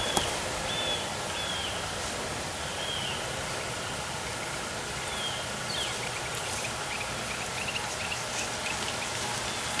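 Steady rushing outdoor noise with small birds calling over it: short chirps about once a second at first, then a quick run of rapid chirps in the second half.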